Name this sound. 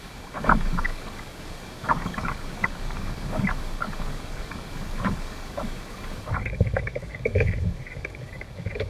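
waves on kayak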